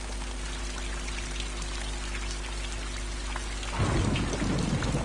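Background ambient track of steady rain-like hiss under a faint held low chord; a louder low rumbling comes in about four seconds in.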